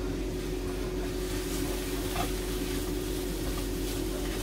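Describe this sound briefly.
Sauce sizzling in a nonstick frying pan while dried fish strips (myeongyeopchae) are tossed through it with chopsticks.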